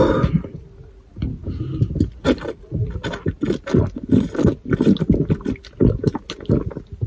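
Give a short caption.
A person chugging soda from a plastic bottle.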